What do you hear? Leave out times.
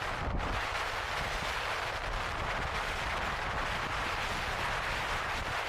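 Steady wind and road noise from a moving car, picked up by the camera's microphone, with a low, uneven rumble from wind buffeting.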